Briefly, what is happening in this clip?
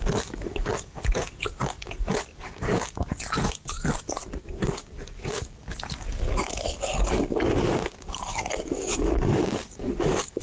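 Close-miked crunching and chewing of refrozen shaved ice dusted with matcha powder and sesame seeds: dense, rapid crisp crunches as bites of the hard ice are broken up in the mouth, with brief let-ups between bites.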